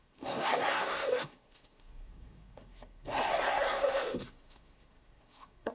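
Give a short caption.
Small brass thumb plane with a tool-steel blade, its sole waxed with paraffin, cutting curled shavings along the edge of a board of utile.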